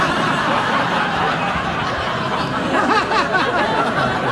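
Studio audience laughing: a steady spell of crowd laughter from many people at once.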